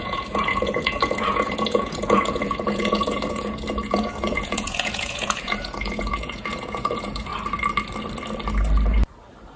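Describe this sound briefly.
A saucepan of water and coffee grounds heating on a gas burner with a faint hiss that grows as it nears the boil.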